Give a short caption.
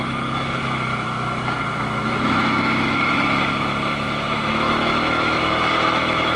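ATV engine running while riding, its pitch drifting gently up and down with the throttle.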